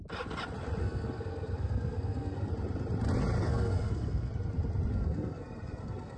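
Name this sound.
motorcycle engine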